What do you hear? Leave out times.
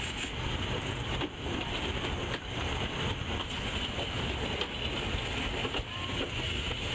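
Loud, steady noise on the footplate of a steam locomotive under way.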